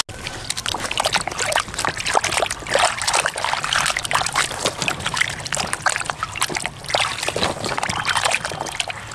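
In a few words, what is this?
water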